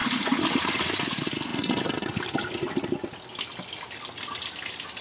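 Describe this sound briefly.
1927 Standard Devoro toilet flushing.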